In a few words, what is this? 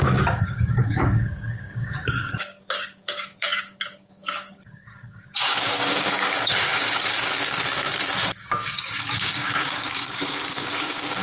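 frying egg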